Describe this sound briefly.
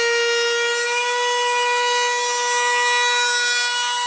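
Router on a guitar binding jig running at full speed, a loud, steady, high whine, as it cuts the binding channel along the edge of a guitar body. The level rises and falls as the body is fed past the bit.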